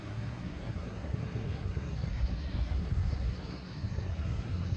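Outdoor ambience: a steady low rumble, with faint high bird chirps starting about two seconds in.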